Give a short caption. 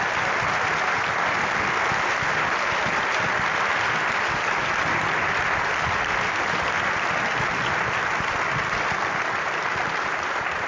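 A large theatre audience applauding steadily to welcome a guest onto the stage, with a few faint low thumps under the clapping.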